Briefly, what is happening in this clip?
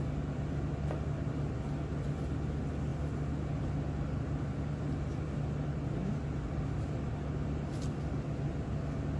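A steady low hum.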